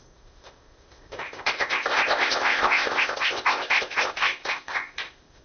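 Audience applauding. It starts about one and a half seconds in, lasts about four seconds, and thins out into a few last claps near the end.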